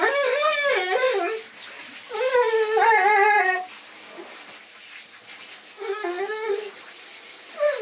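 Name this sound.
dog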